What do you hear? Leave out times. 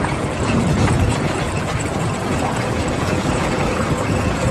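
A golf cart driving along: steady ride noise with a low, uneven rumble and a faint steady hum.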